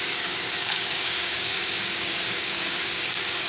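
Onion paste frying in oil in a non-stick kadhai: a steady, even sizzle, with whole spices just tipped in. There is one faint click about half a second in.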